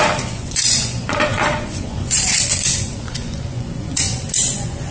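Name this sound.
plastic toy parts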